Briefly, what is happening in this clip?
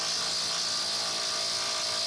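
Milwaukee cordless impact driver running steadily, driving a Sammy threaded-rod lag anchor into a wooden joist overhead.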